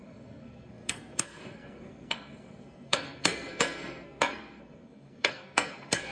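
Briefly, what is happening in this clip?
Hammer striking a steel socket set on a new sealed bearing, driving the bearing into a mini bike torque converter's housing plate.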